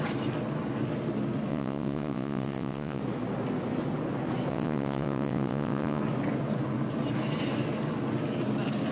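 Steady drone of airliner engines heard from inside the passenger cabin.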